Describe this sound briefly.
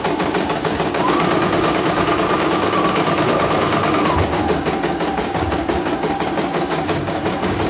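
Computerized home embroidery machine stitching a design in rapid, even needle strokes, a steady fast clatter with no pause, while it test-runs an embroidery pattern in a small hoop.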